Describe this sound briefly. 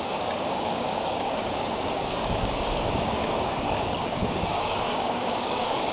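Steady rain falling on the nest and tree, picked up by the nest camera's microphone.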